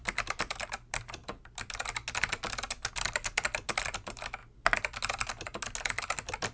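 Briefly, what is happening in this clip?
Typing on a Dell AT101 keyboard with click-modded Alps SKCM Black switches: a dense, fast run of clicky keystrokes broken by short pauses.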